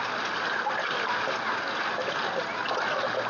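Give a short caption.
Water lapping and splashing against the hull of a small inflatable boat, a steady wash of noise broken by many small slaps.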